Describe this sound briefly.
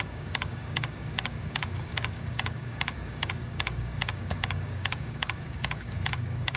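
Typing on a computer keyboard.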